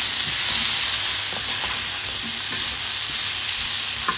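Mixed vegetables sizzling in hot oil in a non-stick pan as they are stirred with a wooden spatula, with light scrapes and taps of the spatula over a steady hiss. The sizzle eases slightly near the end.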